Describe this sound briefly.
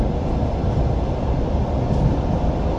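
ED9M electric multiple unit running along the line: a steady rumble of wheels and running gear that grows gradually louder.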